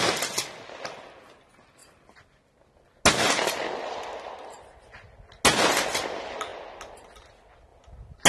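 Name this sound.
shotgun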